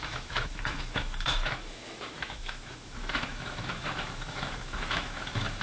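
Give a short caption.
Plastic LEGO Technic parts clicking and rattling as they are handled and connected on a geared mechanism: a steady run of small clicks.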